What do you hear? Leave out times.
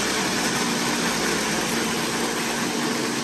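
Ninja countertop blender running steadily, grinding dog food, rice, pumpkin and milk replacer into a thick puppy mush.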